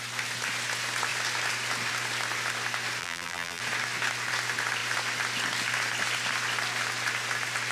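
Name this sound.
crowd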